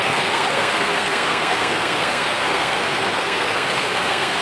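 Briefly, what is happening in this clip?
Heavy rain falling on garden foliage, a loud steady hiss.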